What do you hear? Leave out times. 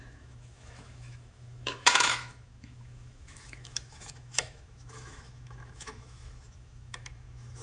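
Sharp plastic clicks and rattles of a motorcycle wiring-harness connector being unclipped and pulled apart.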